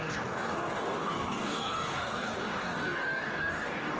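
Formula E Gen 2 car's electric drivetrain whining as it drives off down the street, the siren-like pitch dipping and then rising steadily.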